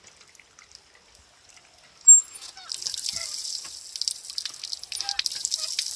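Water from a decorative water feature trickling and splashing in a continuous stream of fine drips, starting about three seconds in. It is preceded by a single sharp click about two seconds in.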